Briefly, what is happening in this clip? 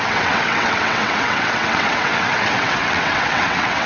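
Heavy rain mixed with hail pouring down steadily, a dense even hiss.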